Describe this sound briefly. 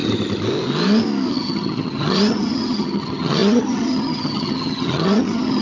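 Porsche 935 Kremer K3's twin-turbo flat-six revved repeatedly by hand at the throttle linkage.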